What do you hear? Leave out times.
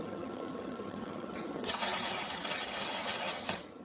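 MIG welder tacking steel.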